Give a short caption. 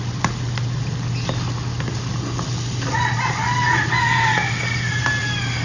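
Sliced mushrooms and onions sizzling in oil in a stainless steel wok over a gas flame, stirred with a black spoon that clicks now and then against the pan.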